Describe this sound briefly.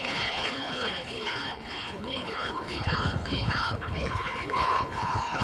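Many girls' voices shouting and chanting softball cheers from the field and dugout, overlapping high calls and drawn-out notes.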